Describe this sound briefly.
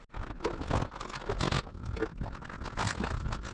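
Footsteps crunching and scraping over broken brick rubble and plaster debris, an irregular string of gritty crunches and clicks.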